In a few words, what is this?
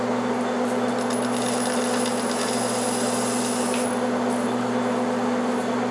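lathe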